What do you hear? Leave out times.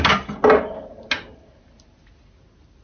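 Three clusters of rapid clicks and clattering from painting materials being handled. Between them comes a faint, soft scrubbing, like a brush worked over sketchbook paper.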